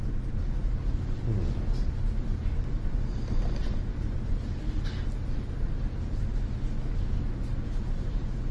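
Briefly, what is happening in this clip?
A steady low mechanical rumble with a few faint clicks scattered through it.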